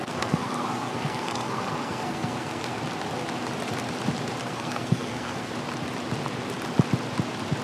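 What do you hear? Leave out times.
Steady rain on a wet street, with a distant emergency-vehicle siren wailing.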